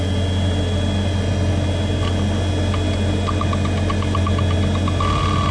External-storage-enclosure-switch-on-and-hard-drive-spin-up
Sound of the enclosure being switched on and the drive spinning up to 5400 rpm, going through its head alignment procedure. Noisy recording with cooling fan and case sounds.
Storage, Hard-Disk-Drive, Datacenter, Office, Fan, Computers, Cooling-Fan, Business, Retrocomputing, Old, 1990, Disk-Drive, HDD, Computer, Computer-Fan